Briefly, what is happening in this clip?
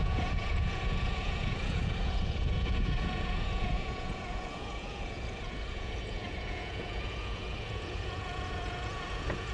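Traxxas TRX-4 scale crawler running on Traxx Deep Terrain track units: the electric motor and drivetrain whine.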